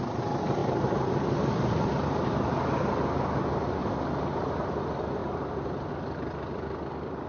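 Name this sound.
diesel locomotive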